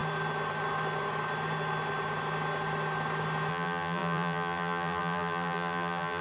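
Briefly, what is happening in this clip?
KitchenAid stand mixer running steadily, its wire whisk beating eggs and sugar in a stainless-steel bowl until they turn thick and pale.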